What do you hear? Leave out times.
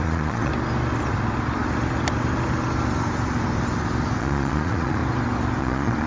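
Steady low outdoor rumble with the faint, even drone of a radio-controlled model plane's motor and propeller flying overhead.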